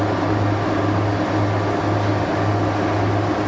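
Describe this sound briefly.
Steady machine hum of a running refrigeration condensing unit.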